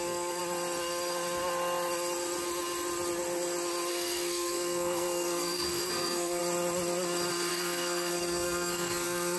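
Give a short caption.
Husqvarna 128R brushcutter's small two-stroke engine running at high, steady speed while mowing through horseradish.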